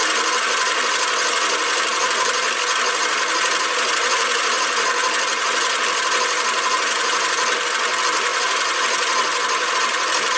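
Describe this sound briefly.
Bench lathe running under power feed while the cutting tool takes a turning pass along a metal bar.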